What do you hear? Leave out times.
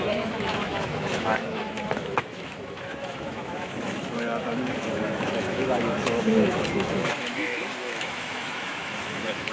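Sea waves washing onto a beach with wind, as a steady hiss of surf that jumps in level at a few points.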